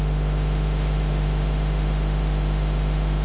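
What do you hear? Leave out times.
Steady electrical mains hum: a low, unchanging buzz with a long stack of overtones over faint hiss.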